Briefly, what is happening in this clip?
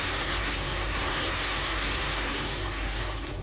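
Dry cornflakes pouring from a plastic bag into a tall glass jar: a steady rustling patter of flakes against the glass and the bag crinkling.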